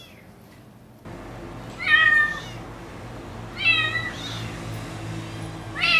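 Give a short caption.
Kitten meowing.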